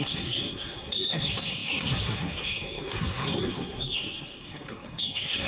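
Basketball shoes squeaking on a sports-hall floor as players run and cut, repeated short high squeaks, with scattered thuds of the ball bouncing and footfalls in the large hall.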